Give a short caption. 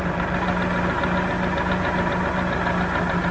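Sewing machine running at a steady speed, stay stitching a seam in cotton fabric, with a steady hum and a rapid even ticking of the needle.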